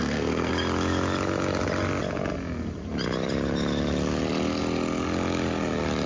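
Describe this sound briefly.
Motorcycle engines revving hard over and over during street burnouts.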